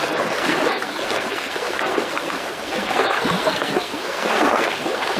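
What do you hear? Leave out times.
Small waves lapping on a lakeshore.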